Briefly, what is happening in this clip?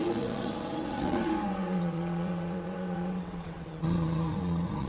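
Lamborghini Aventador Roadster's V12 through a Capristo exhaust, running at low speed.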